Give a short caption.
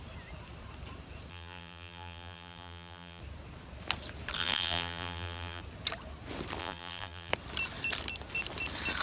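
Night insects calling by the water: a steady high trill.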